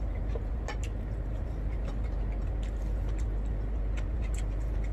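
Eating sounds: scattered small clicks and smacks of chewing and of fingers picking food off a plate, with one sharper click about a second in, over a steady low hum.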